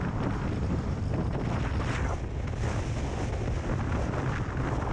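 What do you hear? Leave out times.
Strong wind buffeting an action camera's microphone on a ski run: a loud, constant rush with a heavy low rumble.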